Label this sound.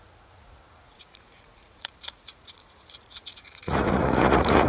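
coins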